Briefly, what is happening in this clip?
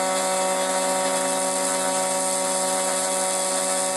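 Homemade high-frequency spindle on a Stepcraft CNC router cutting 7075 aluminium plate with a small end mill: a steady whine of several tones over the hiss of the cut.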